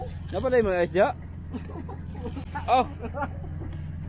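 A steady low engine hum, idling without change, under people's voices: a loud drawn-out call about a second in and a short "oh" near the end.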